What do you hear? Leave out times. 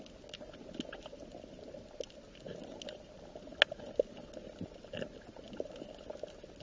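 Water bubbling and gurgling steadily, dotted with many small clicks and taps.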